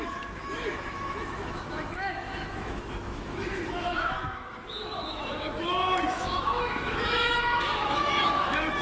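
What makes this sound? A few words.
shouting voices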